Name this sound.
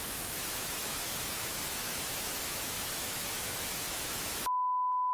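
static and beep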